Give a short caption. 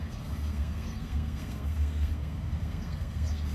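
Outdoor waterfront ambience: a steady low rumble, with a few faint high chirps.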